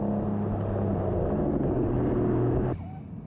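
Aston Martin DBS V12 exhaust note heard from beside the tailpipe as the car pulls in a lower gear under moderate throttle. Its note steps lower a little past one and a half seconds in, and the loud sound cuts off suddenly about two and a half seconds in.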